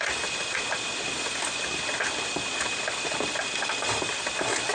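Small screwdriver turning a tiny metal screw into a plastic scale-model panel, with scattered light clicks and taps of hard plastic parts being handled; the clicks bunch at the start and again near the end.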